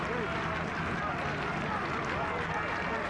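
Football crowd chatter: many voices talking over one another, with no clear words.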